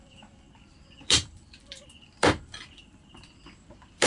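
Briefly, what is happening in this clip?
Large chopping knife striking through raw chicken into a wooden log chopping block.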